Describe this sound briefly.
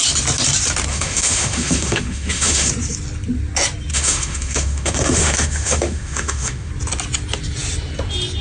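Paper and cardboard packaging being handled.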